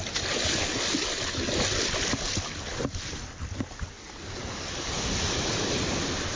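Small surf waves breaking and washing over the sand at the water's edge, with wind buffeting the microphone in a heavy, uneven rumble.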